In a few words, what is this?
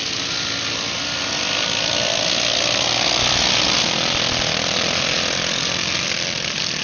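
lawnmower engine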